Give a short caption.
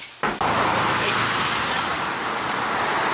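A few sharp knocks and clicks.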